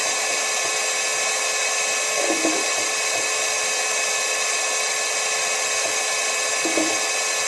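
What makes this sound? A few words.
machine hum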